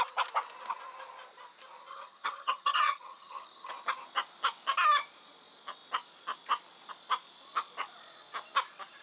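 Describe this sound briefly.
Bird calls.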